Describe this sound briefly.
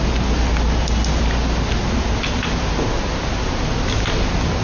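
Scattered clicks of a computer mouse, a dozen or so, several coming in quick pairs, over a steady hiss.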